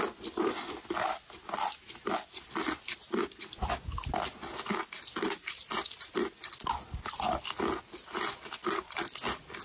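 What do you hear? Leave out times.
Close-miked biting and chewing of a chunk of dry white chalk.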